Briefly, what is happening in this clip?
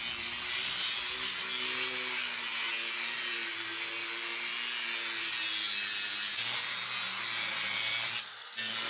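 Angle grinder with a cut-off wheel cutting into steel plate: a steady, loud, hissing screech with the motor's pitch shifting as the wheel loads in the cut.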